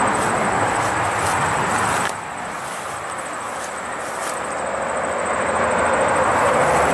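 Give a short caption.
Passing road traffic.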